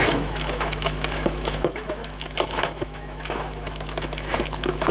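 Hands handling and opening a small cardboard box on a hard table: scattered taps, knocks and scrapes of cardboard with rustling between them, over a steady low hum.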